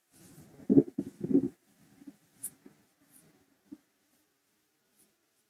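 Handling noise: a short cluster of soft knocks and rubbing about half a second in, followed by a few light clicks.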